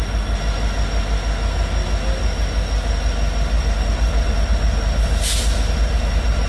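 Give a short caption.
Two Kansas City Southern diesel-electric locomotives rolling slowly toward the camera at the head of a freight train.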